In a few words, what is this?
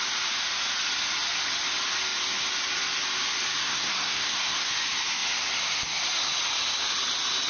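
air pump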